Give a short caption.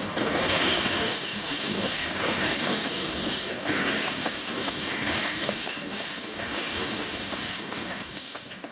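Railroad tank cars of a long freight train rolling past: a steady rumble of steel wheels on rail, with clickety-clack over rail joints and high-pitched wheel squeal on the curve.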